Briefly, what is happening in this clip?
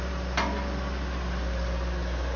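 Heavy diesel excavating equipment running steadily, with a John Deere 120 excavator digging out dirt and roots. A few sharp knocks and cracks stand out over the engine drone, from the bucket working the ground.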